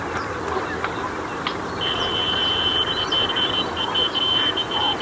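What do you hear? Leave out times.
Outdoor chorus of birds calling, many short chirps overlapping throughout.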